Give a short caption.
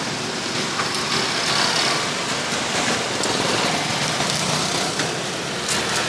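Steady street traffic noise from passing vehicles, with a few faint clicks.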